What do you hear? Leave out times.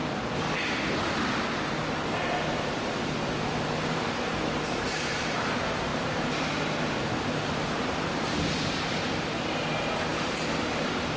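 Indoor roller hockey rink ambience: a loud, steady rushing noise with a low hum underneath, faint distant voices, and a few scattered faint knocks.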